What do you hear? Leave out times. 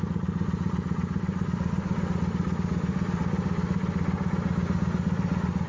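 2008 Kawasaki Vulcan 900's 903 cc V-twin idling steadily through its gutted stock exhaust, the mufflers with their baffles removed.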